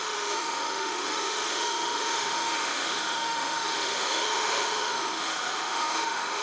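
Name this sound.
wood lathe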